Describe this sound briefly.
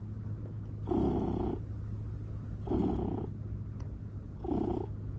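Domestic cat purring steadily close to the microphone.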